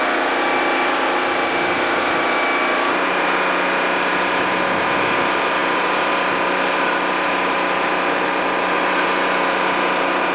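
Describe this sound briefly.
Steady, loud engine noise with several steady whining tones over it.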